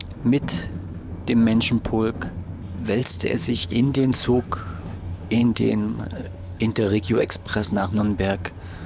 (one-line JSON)
{"title": "Pirna ZOB / Bahnhof, Pirna, Deutschland - Bahnimpressionen", "date": "2012-11-17 19:57:00", "description": "i started my own little 2nd Law World Tour from MUSE. chapter one VIENNA 19NOV 2012: On the train from berlin to vienna. at the end of germany...(pcm recorder olympus ls5)", "latitude": "50.96", "longitude": "13.93", "altitude": "118", "timezone": "Europe/Berlin"}